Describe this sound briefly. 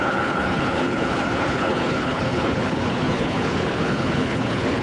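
Korail commuter electric train standing at the platform with a steady hum.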